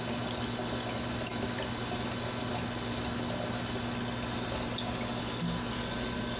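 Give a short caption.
Reef aquarium equipment running steadily: the hum of circulation pumps over a constant wash of moving, splashing water, with a few faint ticks.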